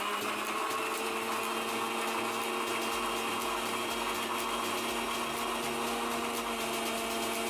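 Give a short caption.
Electric mixer grinder starting up.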